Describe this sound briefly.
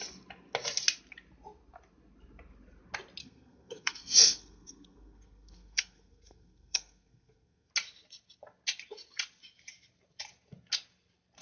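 Close-miked mukbang eating sounds: a person chewing a mouthful of chicken biryani, with many short, wet mouth clicks and lip smacks at irregular intervals.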